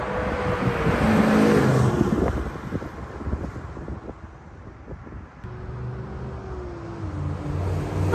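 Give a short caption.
Two vehicles passing on a road, each swelling and fading with a falling pitch.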